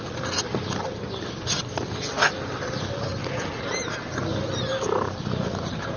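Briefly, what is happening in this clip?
A few faint, wavering mews from young kittens nestled under their tabby mother.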